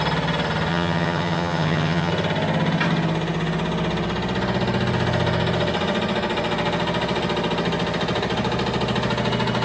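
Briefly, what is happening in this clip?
A motor-driven shop machine running steadily with a fast, even rattle.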